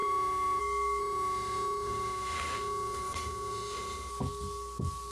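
A chime is struck once and rings with a clear, bell-like tone of several overtones, fading slowly over the six seconds. A few soft clicks, tarot cards being gathered up, come in the second half.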